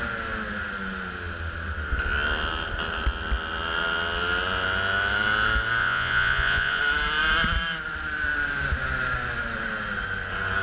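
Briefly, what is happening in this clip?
Onboard sound of a racing kart's engine at full race pace.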